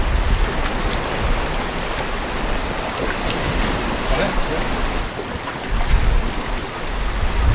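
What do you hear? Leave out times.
Sea surf washing over the rocks, with wind buffeting the microphone.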